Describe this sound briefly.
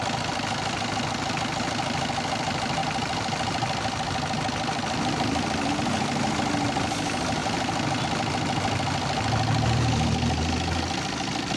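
Old diesel engine idling steadily, with a knocking noise from inside the engine.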